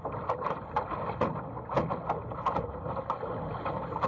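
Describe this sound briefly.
Small sailboat's hull driving through choppy water: a steady rush of water and wind, broken by frequent sharp slaps of waves and spray against the hull.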